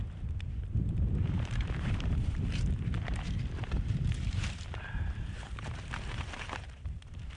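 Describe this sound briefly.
Cold wind buffeting the microphone in a steady low rumble, with scattered crackles and rustles from a small birch-twig fire being lit and tended.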